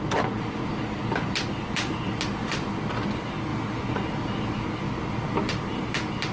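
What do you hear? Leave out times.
Metal spatula mixing two-part stock bedding compound, resin and hardener, in an aluminium foil pie tin: irregular clicks, taps and scrapes of the blade against the thin tin.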